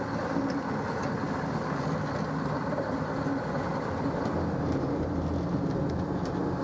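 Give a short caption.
Engine of the NZR TR-class shunting locomotive TR 81 running as it travels along the track, growing steadily louder as it draws near and passes close by.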